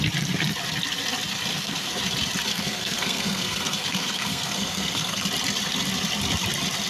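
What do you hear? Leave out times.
Water running in a strong steady flow.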